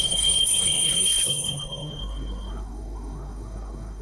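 Altar bells shaken at the elevation of the chalice, marking the consecration: a rapid jangling ring for about a second and a half, then a single high tone dying away.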